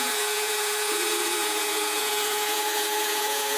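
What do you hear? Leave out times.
Homemade CNC router milling a wooden board: its RotoZip rotary-tool spindle runs with a steady whine over the noise of the bit cutting the wood, while the stepper motors add short tones that keep jumping in pitch as the axes move.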